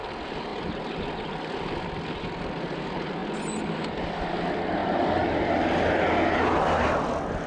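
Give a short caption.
Road bike rolling on asphalt, with steady wind and tyre noise on the rider's action camera.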